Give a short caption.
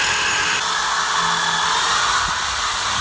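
Cordless drill spinning a wire wheel brush against a rusty cast-iron meat grinder, scouring rust off the threads and inside of the barrel: a steady whir and scratching hiss.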